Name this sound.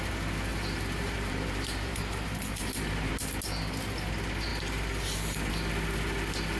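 touchscreen tapping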